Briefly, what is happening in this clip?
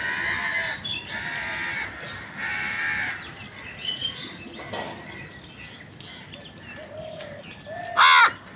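A flock of house crows cawing.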